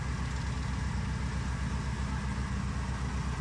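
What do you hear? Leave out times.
Engine of an SP-10 blueberry harvester running steadily as the machine works along a row.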